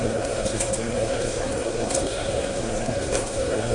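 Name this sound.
scissors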